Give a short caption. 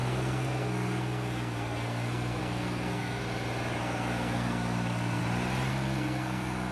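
Trial truck's engine revving under load as it works through deep mud.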